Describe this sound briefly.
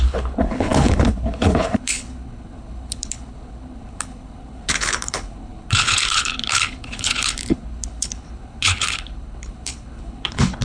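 LEGO plastic bricks and plates clicking, rattling and snapping together on a hard tabletop as pieces are picked up, sorted and pressed into place. The clicks come irregularly.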